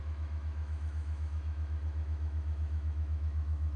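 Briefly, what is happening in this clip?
Acoustic sculpture built from found objects giving off a low, throbbing, engine-like drone with a rapid pulse.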